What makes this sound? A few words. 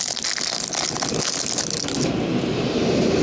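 plastic wrapper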